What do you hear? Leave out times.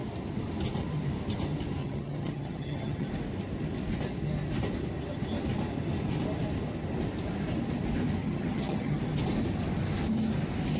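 Coaches of a MEMU electric multiple-unit train rolling past close by, with a steady rumble and repeated clacks of the wheels over the rail joints.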